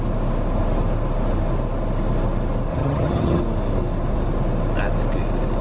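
Hyundai i40's heater fan blowing at full rush onto the windscreen to defrost it, a steady loud rush of air over the engine idling in Park.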